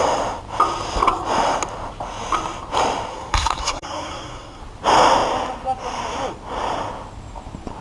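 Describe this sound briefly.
A downhill mountain biker breathing hard close to the camera microphone.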